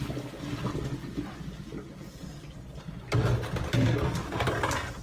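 Hot water and noodles poured from a cooking pot through a plastic colander into a sink, a steady rush of splashing water. Two sharp knocks land about three seconds in.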